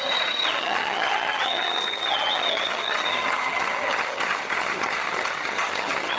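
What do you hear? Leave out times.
A crowd of spectators at an MMA bout shouting and calling out during the fight.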